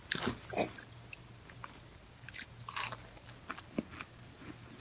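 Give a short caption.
Crisp crunching and chewing of oven-baked, frozen cornstarch chunks: several sharp crunches with quieter chewing between them.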